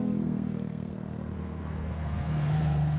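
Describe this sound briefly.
Cars driving past one after another with their engines running steadily rather than revving hard.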